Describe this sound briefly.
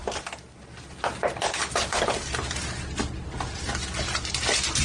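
Plastic and foil blind-bag wrappers crinkling and crackling as they are opened and handled, with sharp clicks among them.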